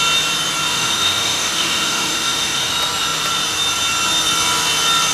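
Small two-channel RC toy helicopter hovering, its electric motors and coaxial rotors making a steady high whine and buzz.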